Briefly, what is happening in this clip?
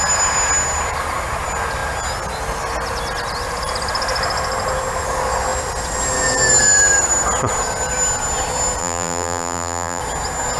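Electric motor and propeller of an RC flying wing whining in flight: a steady high tone that shifts in pitch now and then as the throttle changes.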